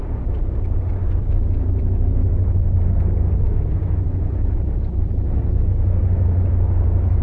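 Steady low outdoor rumble with no clear events.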